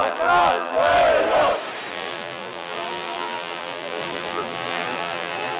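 A protest crowd chants in unison: three loud syllables, the last one drawn out, ending about two seconds in. A steady crowd din follows.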